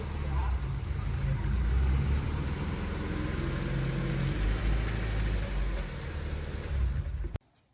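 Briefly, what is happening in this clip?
Subaru Forester XT's turbocharged flat-four engine running as the car is driven onto a chassis dyno.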